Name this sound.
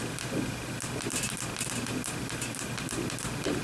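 phone button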